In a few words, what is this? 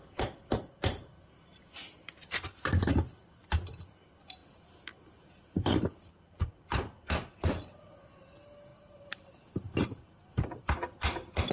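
hammer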